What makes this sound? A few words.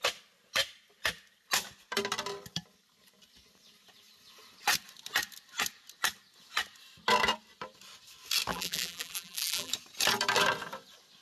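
hand saw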